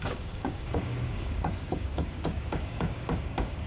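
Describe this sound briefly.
Cleaver chopping marinated pork tripe on a wooden chopping block.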